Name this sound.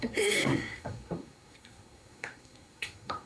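bottles and cans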